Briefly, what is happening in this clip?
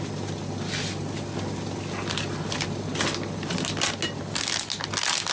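Plastic spice packets crinkling and rustling as they are handled and shaken out over a bowl of raw chicken.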